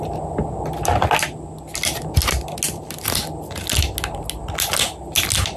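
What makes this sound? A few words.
plastic tray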